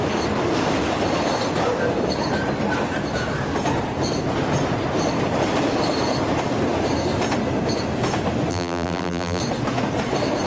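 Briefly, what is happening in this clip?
Double-stack container wagons of a long freight train rolling past at speed: a steady rumble of steel wheels on rail with a rapid, rhythmic clicking.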